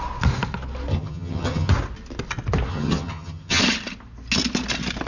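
Kitchen drawers pulled open and shut and their contents rummaged through by hand: a run of sharp knocks and clatters, the loudest about half a second in and two seconds in, with rustling of loose items and packaging later on.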